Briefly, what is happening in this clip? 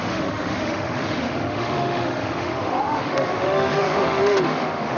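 A pack of sprint car engines revving on a dirt oval.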